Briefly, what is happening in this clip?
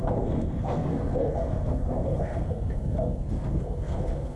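Boat's engine idling, a steady low hum with a noisy rumble around it.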